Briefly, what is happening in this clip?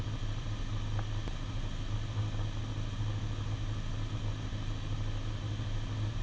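Cessna 152's four-cylinder Lycoming engine and propeller running steadily, heard from inside the cockpit with wind rush over the airframe.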